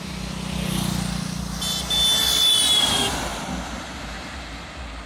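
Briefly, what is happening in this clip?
Road traffic passing at speed: about six vehicles go by one after another, each swelling and fading over a steady low rumble.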